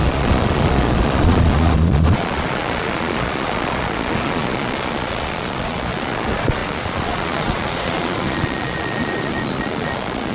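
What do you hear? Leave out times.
Wind and steady surf on the shore.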